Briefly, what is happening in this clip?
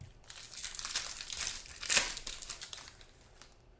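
Foil trading-card pack wrapper torn open and crinkled by hand.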